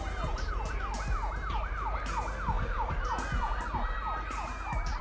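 Siren-like whooping: a rapid series of falling wails, about three a second, over a low steady rumble.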